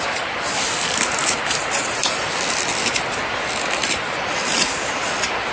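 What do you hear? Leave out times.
Morakniv carbon-steel carving knife taking small detail cuts on a dry pear-wood fork: faint, irregular clicks and scrapes of the blade shaving the wood, over a steady low hiss.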